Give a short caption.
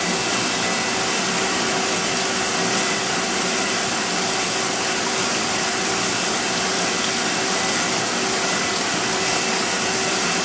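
Wasino Meister V3 CNC surface grinder running idle, a steady machine hum with several held tones.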